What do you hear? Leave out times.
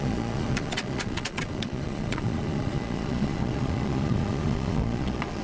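Boeing 737 flight-deck noise during the landing: a steady rumble of the engines and airflow.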